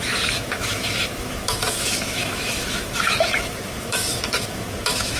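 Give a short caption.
A steel spoon stirring milk in a stainless steel pot: soft, repeated scraping against the bottom and sides, with a few sharp clinks of the spoon on the metal. The stirring is meant to dissolve the palm jaggery and spices in the milk.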